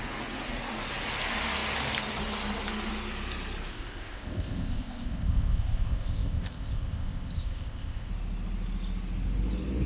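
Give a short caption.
Street traffic: cars passing on a town street.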